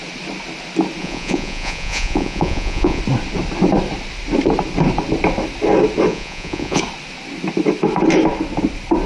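A motorcycle front axle being pushed and drawn out through the wheel hub and fork legs: irregular metal scraping with clicks and knocks as the shaft slides and catches.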